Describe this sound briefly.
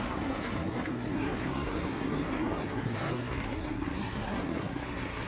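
Dirt bike engine revving up and down as the bike is ridden along an off-road trail, the pitch rising and falling with the throttle and gear changes, heard from the rider's helmet over a steady rumble.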